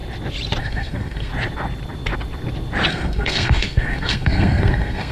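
A deck of cards being shuffled and handled: a loose string of soft card snaps and slides, busier in the second half.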